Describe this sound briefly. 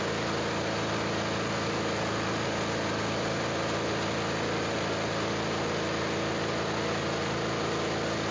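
Multi-purpose chopper-shredder machine running at a constant speed: a loud, even mechanical drone with a fixed hum that does not change in pitch.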